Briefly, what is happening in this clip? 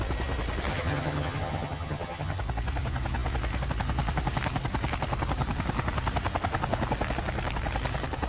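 Quadcopter drone's propellers whirring steadily, with a fast even pulsing.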